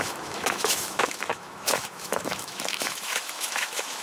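Footsteps of two people walking over ground covered in dry autumn leaves and grit, about two crunching steps a second, louder in the first second or so.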